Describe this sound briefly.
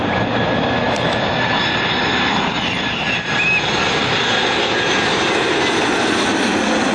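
Jet airliners on final approach passing low overhead, a steady loud rush of engine noise.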